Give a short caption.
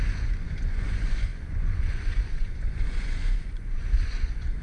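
Wind buffeting the microphone of a camera on a skier moving fast downhill, a loud, steady rumble, with the hiss and scrape of skis running over packed, groomed snow.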